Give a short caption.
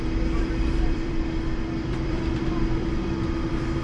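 Inside the cab of an IMC Hess Lightram 19 DC electric trolleybus on the move: a steady electric hum from the drive over a constant road and tyre rumble.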